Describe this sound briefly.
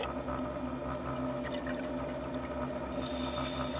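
Underwater ambience: a steady hum of several fixed tones.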